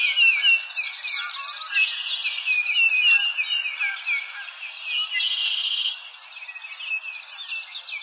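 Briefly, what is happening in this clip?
A dense chorus of small birds singing and chirping, with quick high calls overlapping throughout.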